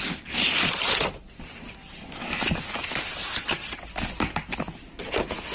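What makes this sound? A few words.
paper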